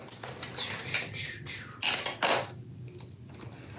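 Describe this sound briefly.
Small items being handled at close range: scattered clicks, taps and rustling.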